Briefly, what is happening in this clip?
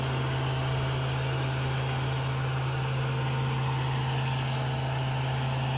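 Vector VecLoader vacuum loader's diesel engine idling.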